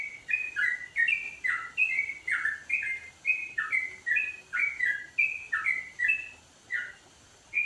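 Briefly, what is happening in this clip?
Yellow-vented bulbul (trucukan) singing loud, rapid phrases of short chirping notes.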